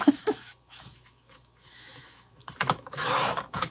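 Fiskars paper trimmer being handled, with a few plastic clicks and knocks. About three seconds in, a short rasp as the sliding blade carriage is drawn through the paper, then another click.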